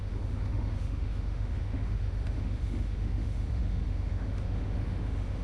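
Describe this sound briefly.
Hyundai Santa Fe's engine idling, a steady low rumble with a hum, heard from inside the cabin, with a few faint clicks.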